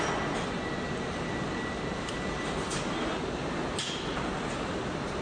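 Car-body assembly line machinery running as a steady loud din, with several sharp metallic clicks and knocks. A faint high steady tone stops about two and a half seconds in.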